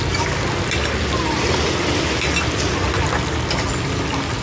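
Oyster fritters deep-frying in a large wok of hot oil: a steady sizzle, broken by a few sharp clinks of metal ladles.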